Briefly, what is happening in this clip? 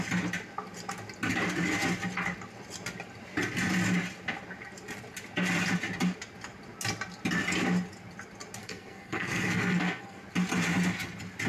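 Wooden spoon stirring thick stew in a metal pot.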